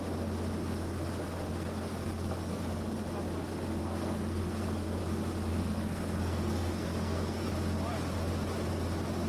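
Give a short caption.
A boat's engine running steadily under way: a constant low drone with an even hiss over it, unchanging throughout.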